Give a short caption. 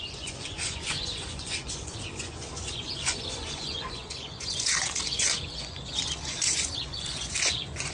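Hands working a pomegranate over a ceramic bowl: a quick, even run of sharp clicks and taps as the arils are knocked and broken out into the bowl.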